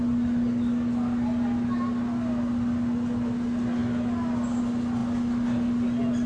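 A steady low hum at one unchanging pitch, like a fan or machine, with faint short chirps or distant voices underneath.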